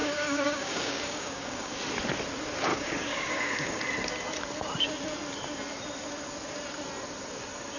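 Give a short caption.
Steady high-pitched insect chorus, with a lower, fainter insect buzz beneath it and scattered light clicks and rustles.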